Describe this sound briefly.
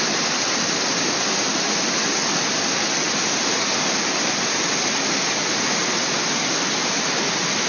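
Small waterfall and mountain stream rushing over boulders: a steady, even rush of water that does not change.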